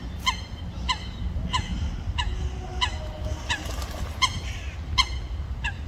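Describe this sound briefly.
Coot calling over and over during a fight with another coot.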